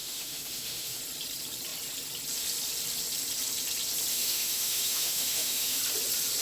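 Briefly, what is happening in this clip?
Pollack fillets sizzling as they brown in olive oil in a skillet.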